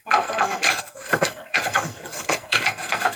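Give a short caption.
Hand tools on a McPherson strut assembly and its coil-spring compressor: spanners and a hex key working the nuts, giving irregular metallic clicks, clinks and knocks.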